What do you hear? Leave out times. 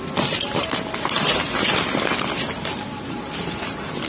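Yarn pulled through a woven plastic sack by an embroidery needle.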